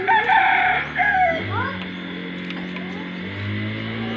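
A loud animal call for about the first second and a half, ending in a rising note, followed by the steady low drone of a motor vehicle engine running for the rest.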